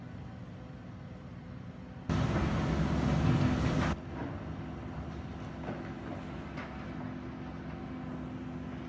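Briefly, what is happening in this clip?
High-reach demolition excavator working steadily, its engine and hydraulics giving a level hum, with scattered sharp cracks and knocks as its jaws break concrete.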